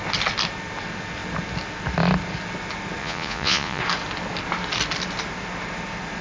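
Scattered faint clicks and rustles over a steady low hum, with one short louder noise about two seconds in.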